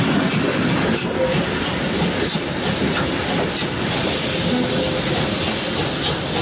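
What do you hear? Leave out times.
Class 52.80 steam locomotive moving slowly on the track, steam hissing from its open cylinder drain cocks, with irregular clicks and clanks from the wheels and running gear. The sound fades as the engine draws away.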